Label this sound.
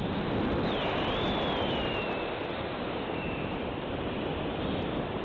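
model glider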